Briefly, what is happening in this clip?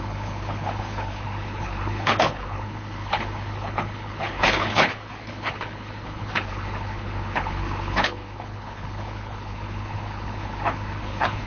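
JCB 3DX backhoe loader's diesel engine running steadily as the backhoe digs soil.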